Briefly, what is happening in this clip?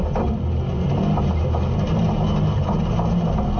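Off-road UTV engines revving hard at speed, the pitch climbing and dropping again and again as the throttle is worked.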